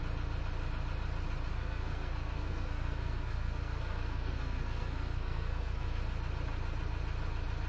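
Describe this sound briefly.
Motorboat engine running steadily, a constant low drone with no change in pitch.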